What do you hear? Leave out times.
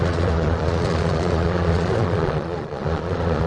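Small diesel shunting locomotive's engine running under load as it pushes a dead steam locomotive along the track, with a steady low rumble.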